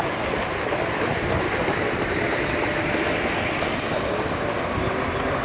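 Steady outdoor street noise, a continuous even rush, with a few faint taps from runners' footfalls as they pass close by.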